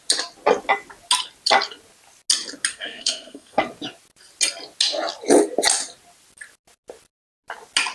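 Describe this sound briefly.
Close-miked eating sounds of fufu dipped in banga soup and eaten by hand: wet chewing, lip smacking and slurping in quick, irregular bursts.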